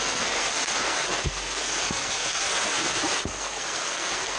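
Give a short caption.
Rushing whitewater around a kayak running a rapid: a steady hiss and rush of moving water, with a few sharp knocks and splashes scattered through it.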